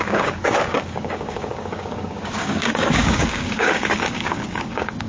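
Dry dead branches and sticks cracking and clattering as they are handled and shifted against a leaning log, with footsteps through brittle brush. A heavier thump comes about two and a half seconds in.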